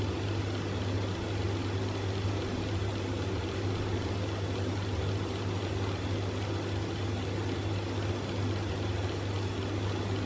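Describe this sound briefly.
Steady low machine hum with a light hiss, unchanging throughout.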